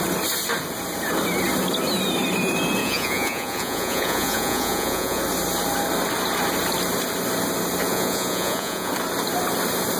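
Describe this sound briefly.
Bag palletizing line running with a steady rushing machine noise.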